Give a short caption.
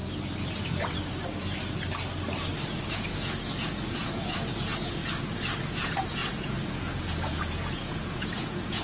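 Water sloshing and splashing in a metal bowl as raw pork is washed by hand.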